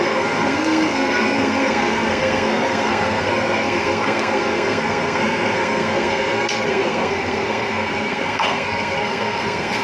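Steady hum and hiss of kitchen background noise, with two sharp clinks of a metal utensil against the aluminium wok, one about six seconds in and another about two seconds later.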